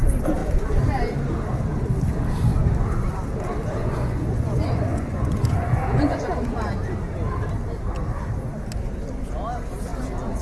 piazza Teatro Massimo Palermo (romansound) 6/2/10 h 19,15
Matilde Politti Simona di Gregorio - antichi canti femminili siciliani (edirol r-09hr)